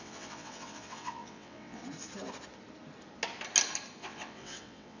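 A pastel pencil scratching on pastel paper for about a second, then pencils clicking and clattering against each other as they are sorted through, with one sharp click the loudest, a little past the middle.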